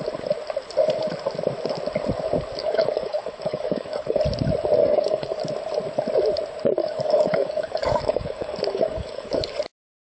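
Water noise picked up by a camera filming underwater: muffled gurgling with dense crackling. It starts just after the beginning and cuts off abruptly near the end.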